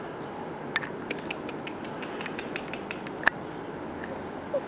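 A whippet puppy's paws and claws knocking and scraping on a folding metal sun lounger: a run of sharp, irregular clicks and taps, the loudest a single knock about three and a half seconds in. A short faint squeak follows near the end.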